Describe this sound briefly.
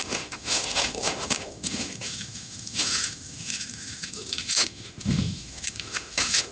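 Small white gravel stones spread and raked by a gloved hand, crunching and clicking irregularly.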